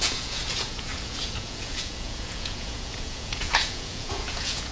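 Light, scattered clicks and taps of small hardware and tools being handled during assembly of an RC crawler's suspension links, with one sharper click about three and a half seconds in.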